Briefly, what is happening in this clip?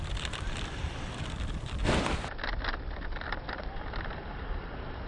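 Wind buffeting the microphone as a steady low rumble.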